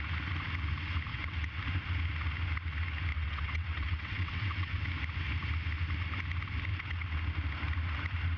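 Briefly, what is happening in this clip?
A steady, loud engine running at an even speed, with a constant low hum and no revving or pauses.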